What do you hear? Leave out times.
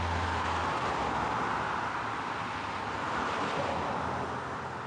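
Traffic on a street.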